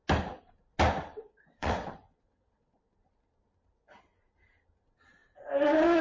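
Three loud thunks about three-quarters of a second apart: a plastic baby doll slammed down hard on a table. Near the end a man lets out a loud, strained cry of effort lasting about a second as he pulls at the doll.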